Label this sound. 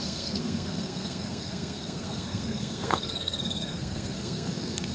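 insect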